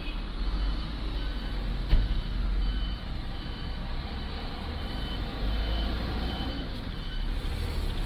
National Museum of Prehistory, Taitung City - Fountain
Fountain, The weather is very hot
Zoom H2n MS +XY